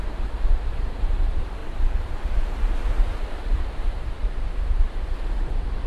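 Surf breaking steadily on a sandy beach, with wind buffeting the microphone in a constant low rumble.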